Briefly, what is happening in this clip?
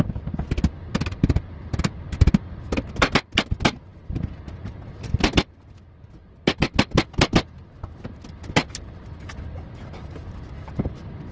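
Baseboard trim being cut on a miter saw and fastened with a nail gun: two short loud cuts with the blade ringing after.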